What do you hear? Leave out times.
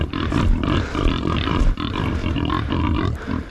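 A big mob of feral pigs calling all at once, many overlapping grunts and squeals forming a steady din.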